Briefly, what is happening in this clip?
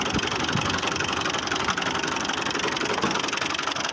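Fiat 480 tractor's three-cylinder diesel engine running at idle.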